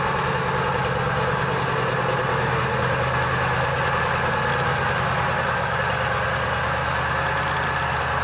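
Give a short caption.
Yamaha V Star 950's ignition switched on with a click.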